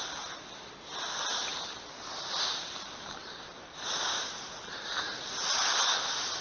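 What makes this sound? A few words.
straw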